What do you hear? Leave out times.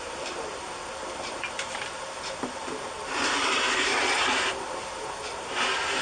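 Rotary cutter run along an acrylic ruler on a cutting mat, slicing through layers of cotton patchwork fabric to trim off the excess.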